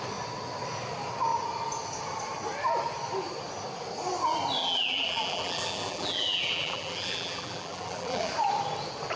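Outdoor forest ambience: a steady high insect hum with scattered short chirping calls, two louder calls that sweep downward around the middle, and a sharp click near the end.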